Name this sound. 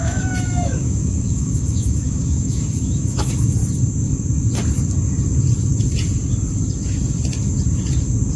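rooster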